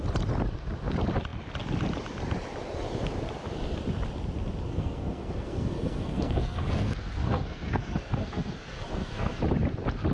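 Strong wind buffeting a GoPro's microphone, rising and falling in uneven gusts, over surf washing onto the beach.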